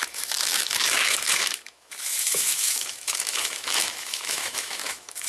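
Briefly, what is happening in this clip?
Plastic crinkling and rustling: a large zip-top plastic freezer bag and potatoes wrapped in Press'n Seal plastic wrap, handled and slid into the bag.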